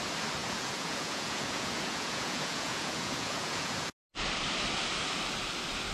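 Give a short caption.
Fairy Falls, a tall plunge waterfall, rushing steadily.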